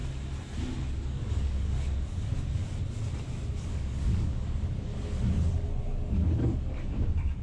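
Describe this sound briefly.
Steady low rumble inside a moving Doppelmayr ten-seat detachable gondola cabin as it travels along the cable.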